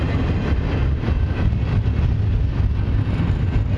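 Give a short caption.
Double-stack container well cars of a freight train rolling past: a steady low rumble of steel wheels on the rails with frequent clicks as the wheels cross rail joints.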